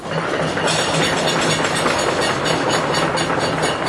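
Audience clapping loudly as a vote for answer A, a dense run of irregular claps that builds about a quarter second in.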